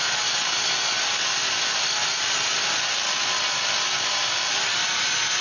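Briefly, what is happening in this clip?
Electric knife grinder running, grinding the corner of a stainless steel plate clean.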